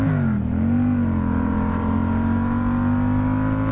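Yamaha MT-07 parallel-twin engine pulling under way. Its pitch dips and recovers about half a second in as a gear changes, then climbs slowly, and drops again at the end with the next upshift. Wind rumble runs underneath.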